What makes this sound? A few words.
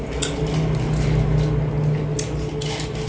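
spoon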